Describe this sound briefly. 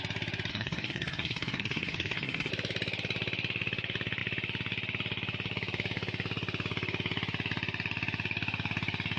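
Walk-behind power tiller's single-cylinder diesel engine running steadily under load as it tills a flooded paddy field.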